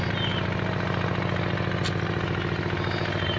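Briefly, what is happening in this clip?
A steady low engine hum, like an engine idling, runs throughout, with a few brief high chirps from small birds now and then.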